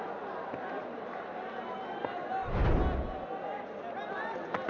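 Steady crowd and field-side voices in a cricket stadium, with one loud burst about halfway through that is deep and lasts under a second.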